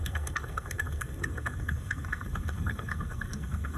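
Young kitten suckling milk from a feeding bottle: faint, rapid wet clicks of its mouth on the teat, several a second.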